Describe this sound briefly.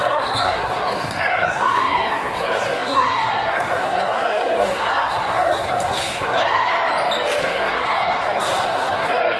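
A basketball being dribbled on a gym court amid many overlapping crowd voices and shouts, echoing in a large gymnasium.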